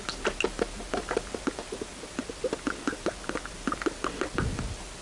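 Honda HMMF CVT fluid pouring from a metal can into a plastic funnel to refill the transmission: a quiet run of small, irregular clicks and pops, several a second.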